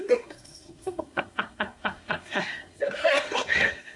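A person laughing in a quick run of about eight short ha's, roughly five a second, followed by indistinct talking.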